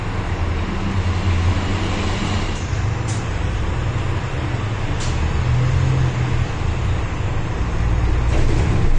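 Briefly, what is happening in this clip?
City bus engine running and road noise while cruising, a steady low drone.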